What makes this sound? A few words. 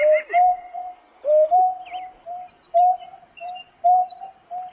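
painted-snipe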